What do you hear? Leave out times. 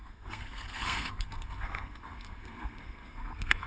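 Skis sliding and turning through powder snow, the hiss of snow surging in uneven bursts with each turn, over a steady low rumble of wind on the helmet-mounted microphone.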